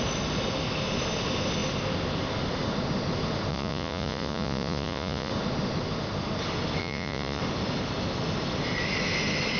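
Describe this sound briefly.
E8 series Shinkansen train moving slowly along the platform: a steady running rumble.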